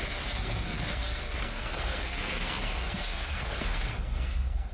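Soft rustling of the camera being handled and moved back, over a steady low hum. The rustling fades about four seconds in.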